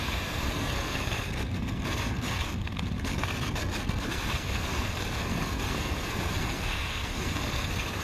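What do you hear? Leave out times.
Wind roaring over a helmet camera's microphone in skydiving freefall, a loud, steady rush with deep buffeting.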